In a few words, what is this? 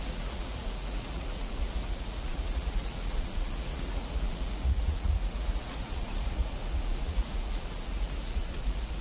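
rooster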